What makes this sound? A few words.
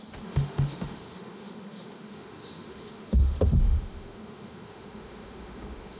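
honeybees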